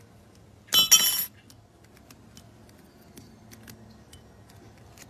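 A short, bright metallic clink and rattle about a second in, from steel tweezers and the thin metal shield covers of an iPhone logic board knocking together. Faint light ticks of the tweezers on the board follow.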